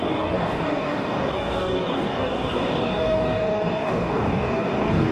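Washington Metro subway train in the underground station: a loud, steady rumble with faint thin squealing tones above it.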